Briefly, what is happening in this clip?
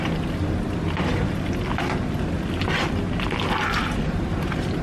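A spoon stirring macaroni through thick cheese sauce in a nonstick pot. Wet squishing and scraping, with scattered clicks of the spoon against the pot.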